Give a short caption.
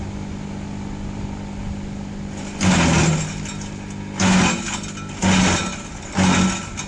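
Kelani Komposta KK100 compost shredder's motor running with a steady hum while gliricidia branches are fed in. Each feed brings a loud burst of chopping and shredding.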